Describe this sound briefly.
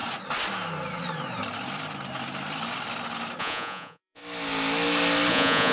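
Engine revving up and down several times, with a few sharp clicks.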